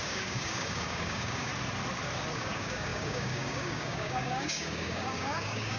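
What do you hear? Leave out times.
Street traffic noise: motorcycle and auto-rickshaw engines running steadily, with a few short horn toots and the voices of a walking crowd.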